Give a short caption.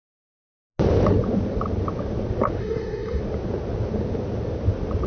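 Outdoor background hiss picked up by a trail camera's microphone.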